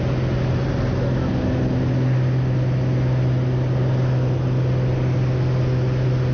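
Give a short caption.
Single-engine light aircraft's piston engine and propeller heard from inside the cabin, a loud steady drone during takeoff and climb, with two brief drops in the latter part.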